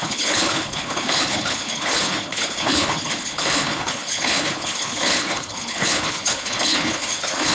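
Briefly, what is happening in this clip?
A belt-driven flywheel screw-and-bolt forming machine running.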